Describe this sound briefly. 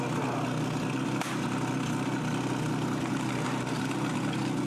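Portable firefighting pump's engine running steadily and loudly.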